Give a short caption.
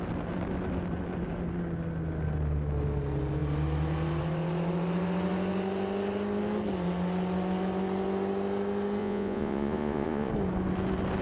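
F1600 formula race car's four-cylinder engine heard from on board, accelerating hard through the gears from the race start.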